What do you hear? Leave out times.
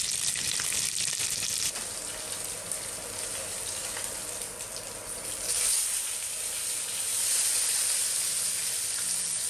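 Sea bream fillet frying in olive oil in a stainless pan, a steady sizzle with fine crackling.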